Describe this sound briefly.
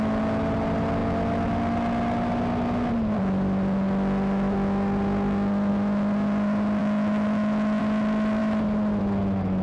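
Elva MkIV's Coventry Climax FWA four-cylinder racing engine, loud from the cockpit, revs climbing steadily under hard acceleration.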